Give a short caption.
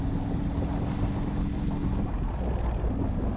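Motorcycle engine running under way, its pitch stepping up and down several times as the revs change, with wind buffeting the microphone.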